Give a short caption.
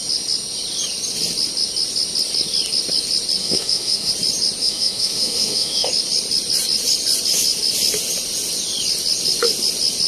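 Insects calling in a steady, fast-pulsing high chirr.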